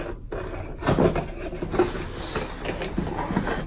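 A cardboard toy box being opened and its contents slid out by hand: rustling with several sharp knocks and taps.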